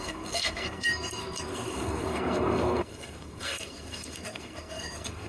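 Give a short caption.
Handling of a brass lighter body in gloved hands.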